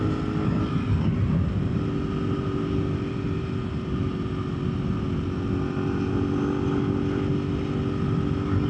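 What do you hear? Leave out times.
Ducati 1098S's L-twin engine running under way with wind rush.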